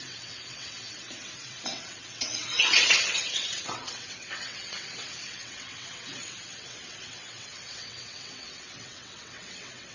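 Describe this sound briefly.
Papad frying in a wok.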